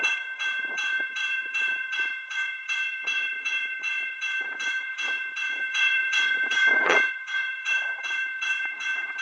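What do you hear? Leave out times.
Level-crossing warning bell ringing in a fast, even rhythm as the crossing activates.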